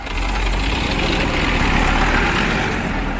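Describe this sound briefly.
Diesel engines of a JCB 3DX backhoe loader and a Massey Ferguson tractor running steadily while the backhoe digs and loads soil into the tractor trolley.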